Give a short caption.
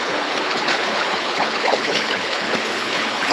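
A fast, shallow creek rushing steadily over rocks.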